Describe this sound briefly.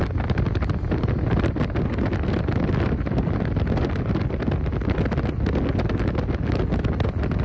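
Motorcycle running at road speed, with heavy wind buffeting the microphone.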